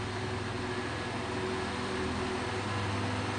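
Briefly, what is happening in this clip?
Class 172 Turbostar diesel multiple unit pulling away under power, its diesel engines running and growing steadily louder as it accelerates.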